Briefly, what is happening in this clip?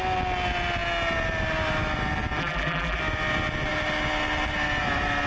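Honda CBR954RR sportbike's inline-four engine running hard on track. Its pitch rises and falls several times with throttle and gear changes.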